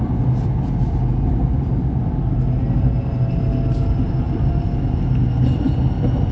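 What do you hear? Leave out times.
SRT Red Line electric commuter train running, a steady rumble with several faint whining tones that rise slowly in pitch as the train gathers speed.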